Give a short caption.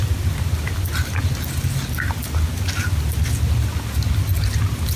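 Shiba Inu puppy faintly chewing and biting a wedge of watermelon held in a hand: soft, irregular wet clicks and smacks over a low steady hum.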